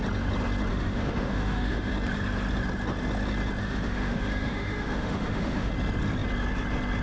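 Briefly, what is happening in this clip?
Triumph Tiger 800's three-cylinder engine running as the motorcycle climbs, under a steady rush of wind and road noise.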